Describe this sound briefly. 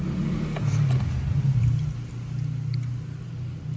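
Toy cars handled in a water-filled plastic tub: low muffled water and handling noise with a handful of sharp clicks and knocks as the toys hit the plastic.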